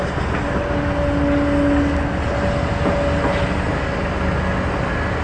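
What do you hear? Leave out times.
Kobelco hydraulic excavator working: a steady, low diesel engine drone with higher steady tones that come and go as the machine moves.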